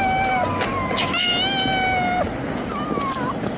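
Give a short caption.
Kittens meowing again and again: about five meows, some long and drawn out, others short and wavering, with a few short clicks between them.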